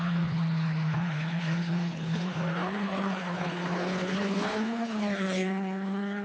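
The 1997 VW Golf 3 Kit Car's naturally aspirated 2.0-litre straight-four rally engine is worked hard at high revs as the car drives past. The note holds strong with small rises and falls in pitch, then bends downward about five and a half seconds in as the car goes by.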